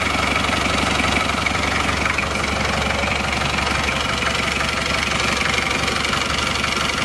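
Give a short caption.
Isuzu Panther 2.3-litre four-cylinder diesel engine idling steadily with an even diesel clatter. It runs evenly and is in sound condition, with compression still very good seven years after a rebuild with new liners.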